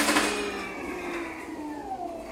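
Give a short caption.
On board a Wright Pulsar 2 (VDL SB200) single-decker bus.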